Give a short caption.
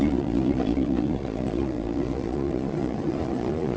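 Semi-truck cab interior: diesel engine and road noise running as a steady low rumble.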